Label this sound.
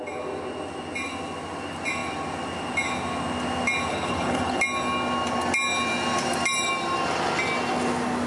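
diesel locomotive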